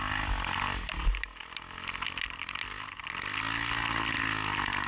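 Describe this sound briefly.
Sport ATV engine revving hard while its wheels spin in mud, the pitch rising and falling.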